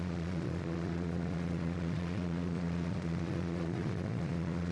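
Steady low hum with a soft hiss over it, unchanging throughout: the background drone of an old film soundtrack.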